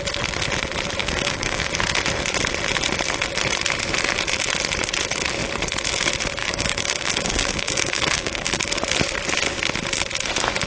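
Wood fire crackling in a small Firebox camp stove: faint, irregular snaps and pops over a soft hiss of flame, with a couple of sharper pops about half a second and nearly two and a half seconds in.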